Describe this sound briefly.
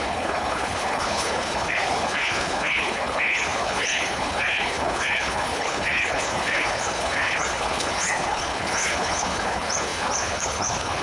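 Mallard ducks quacking.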